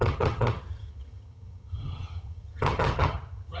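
Knocking on a door: three quick raps, a pause of about two seconds, then three more raps.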